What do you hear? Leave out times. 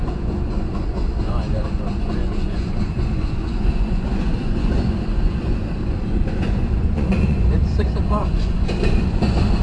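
Road and wind noise inside a moving car, growing louder as it speeds up, mixed with the rumble of a freight train running alongside.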